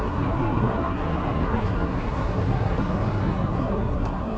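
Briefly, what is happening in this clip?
A road vehicle driving, with engine and road noise.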